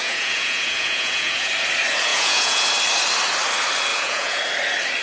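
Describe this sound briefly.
L'ange Max Volume hot air brush running steadily: a rush of blown air with a thin, steady high whine, swelling and dipping a few times as the brush moves through the hair.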